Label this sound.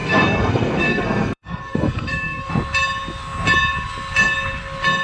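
steam locomotive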